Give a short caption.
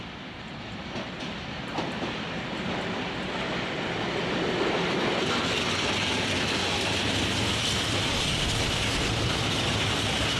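Class 749 'Bardotka' diesel-electric locomotive approaching and passing.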